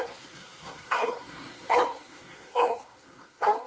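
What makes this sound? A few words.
dog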